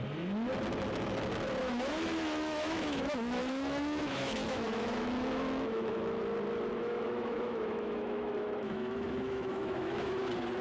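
Drag cars' V8-style engines revving hard during a burnout and launch, climbing in pitch at the start, then holding high and steady for several seconds, over a haze of spinning-tyre noise.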